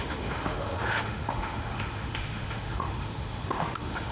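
Tennis ball knocks on a hard court: a few short, sharp pops from racket strikes and ball bounces, the loudest two close together near the end, over a steady outdoor background hum.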